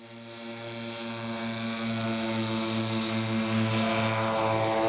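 Twin propellers of a radio-controlled scale model FMA IA 58 Pucará running hard through its takeoff run and lift-off. The sound is a steady hum with a regular pulsing beat. It fades in at the start and grows louder throughout.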